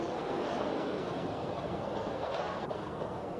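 Steady rushing noise of a jet aircraft in flight, starting about a third of half a second in.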